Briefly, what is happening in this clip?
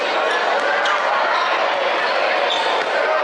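Indoor basketball game: a basketball bouncing on a hardwood court amid a steady mix of players' and spectators' voices, all echoing in a large hall.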